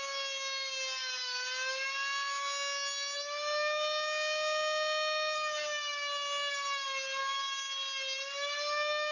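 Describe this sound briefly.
Bench-mounted router running at full speed with a high, steady whine, its pitch sagging a little as a wooden panel is fed along the fence past the bit.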